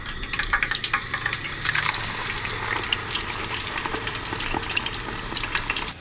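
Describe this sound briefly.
Whole battered bluegill deep-frying in a pot of hot oil.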